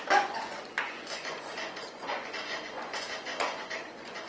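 Small hand tool scratching and tapping along the edge of a wing-tip mold: a string of light, irregular clicks and scrapes, with one sharper click near the end.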